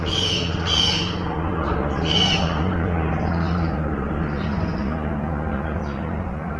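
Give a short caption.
Steady low drone of an aircraft flying high overhead.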